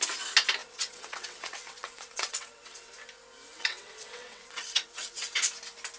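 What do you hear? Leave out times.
Iron fittings of a wagon's front gear clinking and knocking against each other and the wood as they are handled and fitted back onto the repaired wooden axle parts.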